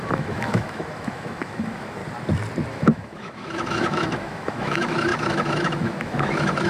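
Floodwater sloshing and splashing as someone wades through a flooded street, with irregular splashes in the first half. From about halfway a humming sound joins in short repeated spells.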